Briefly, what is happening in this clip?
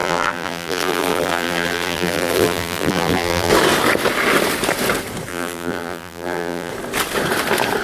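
Hiking boots crunching and scuffing on loose gravel and rock during a scramble up a steep slope, with dry brush scraping past.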